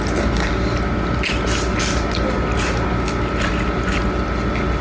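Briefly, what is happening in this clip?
Shell-on spicy garlic butter shrimp being peeled and eaten by hand.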